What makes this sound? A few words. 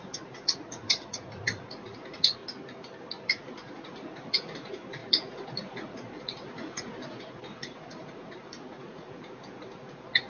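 clicks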